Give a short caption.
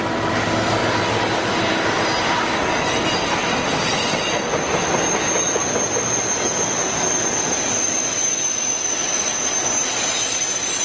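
Freight train's autorack cars rolling past close by: a steady loud rumble and rattle of steel wheels on rail.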